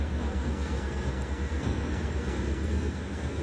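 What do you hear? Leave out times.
Diesel locomotive engine running with a deep, pulsing drone as it hauls a passenger train into the platform.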